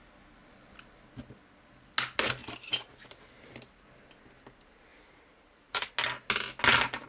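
Sharp metallic clicks and clinks as the stamped steel housing of a small microwave turntable synchronous motor is pried apart with a flat screwdriver. They come in two quick clusters, about two and a half seconds in and again around six seconds in.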